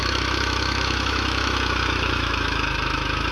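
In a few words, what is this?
tractor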